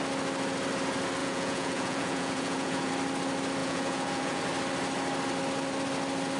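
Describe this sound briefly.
Abaca decorticating machine running with a steady pitched hum.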